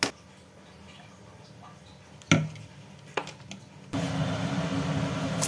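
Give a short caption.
Bao buns sizzling in hot oil in a non-stick frying pan.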